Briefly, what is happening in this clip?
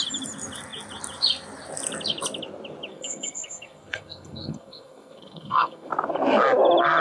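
Farmyard birds.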